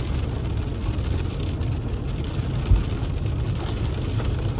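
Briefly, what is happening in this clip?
Steady low rumble and hiss of car noise heard from inside the vehicle during a thunderstorm.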